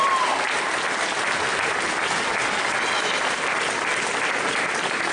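Audience clapping, a dense steady applause that fills the hall.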